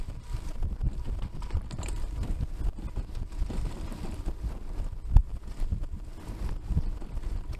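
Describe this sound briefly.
A mountain bike ridden over a rough dirt trail: a steady rumble of tyres and air on the microphone, with irregular knocks and rattles from bumps.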